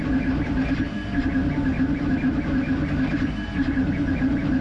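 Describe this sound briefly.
Creality K1C 3D printer printing at high speed.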